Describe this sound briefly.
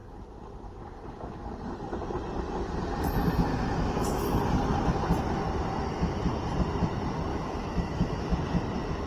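Indian Railways passenger train's coaches rolling past on the track.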